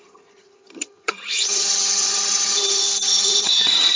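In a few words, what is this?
circular saw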